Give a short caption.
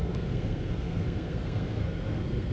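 Cabin noise of a Boeing 777-300ER climbing after takeoff: its GE90-115B engines running at climb thrust with air rushing past the fuselage, a steady low rumble.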